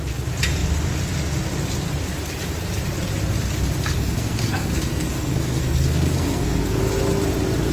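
Steady rain falling, with a few sharper drop ticks and a low rumble underneath.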